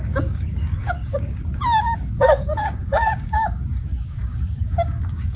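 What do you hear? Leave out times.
Basset hound puppies whimpering and yipping, in several runs of short high calls while they tussle.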